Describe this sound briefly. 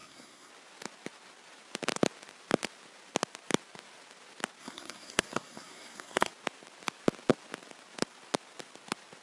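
Electrical crackle on the recording.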